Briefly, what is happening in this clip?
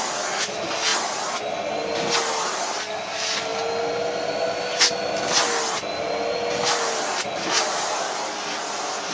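Vacuum cleaner running, its hose nozzle drawn over a Dobermann's short coat: a steady rushing hiss with a motor whine that wavers slowly in pitch, broken by frequent short scratchy bursts as the nozzle moves over the fur.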